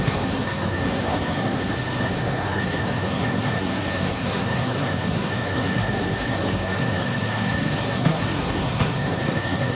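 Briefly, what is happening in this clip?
Helicopter engine and rotor noise inside the cabin: a steady drone with a thin, steady high whine over it.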